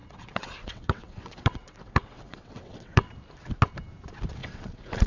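Basketball being dribbled on an outdoor hard court: sharp bounces about every half second, with a short gap near the middle.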